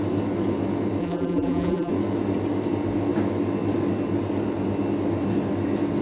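Steady low machine hum, like a fan or appliance motor running in a kitchen, with a few faint ticks and rustles from dry tobacco leaves being handled.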